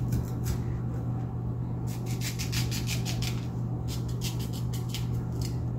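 Kitchen knife paring the skin off a potato held in the hand: quick runs of short scraping strokes, in several groups with brief pauses between. A steady low hum runs underneath.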